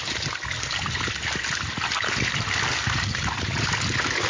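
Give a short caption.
Water trickling and splashing as wet, freshly netted fish are handled and scooped, with scattered sharp knocks.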